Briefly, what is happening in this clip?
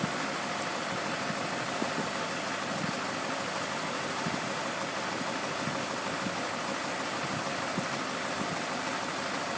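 Truck engine running steadily while a telescopic hydraulic hoist slowly raises a steel end-dump box.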